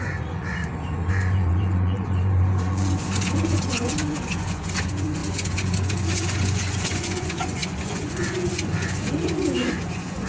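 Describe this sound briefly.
Domestic pigeons cooing again and again, short low arching calls that overlap and come in runs throughout.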